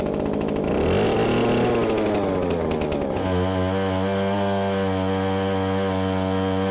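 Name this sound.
chainsaw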